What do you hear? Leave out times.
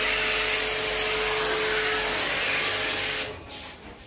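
High-pressure water jet spraying the coil of a split air conditioner's indoor unit inside a cleaning bag.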